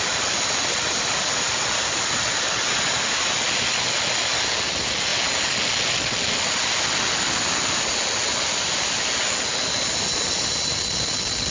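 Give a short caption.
Tesla coil spark gap arcing continuously inside a PVC pipe with air blown across it, a loud steady hiss.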